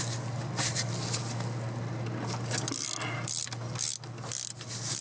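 3/8-inch drive ratchet backing out already-loosened cylinder head bolts on a 6.5 turbo diesel. After a few scattered clicks, the pawl starts clicking in short bursts about twice a second about three seconds in. A steady low hum runs underneath.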